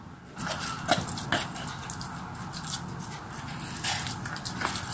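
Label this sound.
food can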